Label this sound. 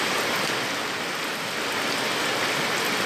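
rain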